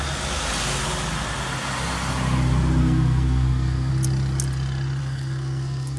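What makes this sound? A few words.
car engine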